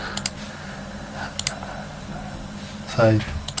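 Computer mouse clicking: three pairs of sharp clicks spread across a near-silent room.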